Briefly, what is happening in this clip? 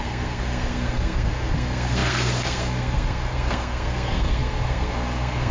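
Steady low background hum.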